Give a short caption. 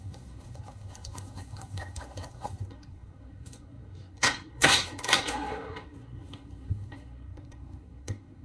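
Small metal hand tools clicking and scraping against a smartphone's parts during a repair. There is a run of light clicks first.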